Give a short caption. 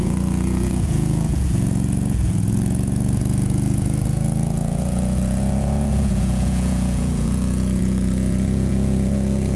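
Can-Am Renegade 500 ATV's single-cylinder engine revving as it drives through creek water, its pitch rising and falling.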